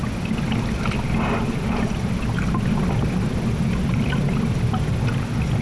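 A kayak being paddled along calm water: a steady low rumble of water moving along the hull, with scattered small drips and splashes from the paddle, and one slightly louder paddle splash about one and a half seconds in.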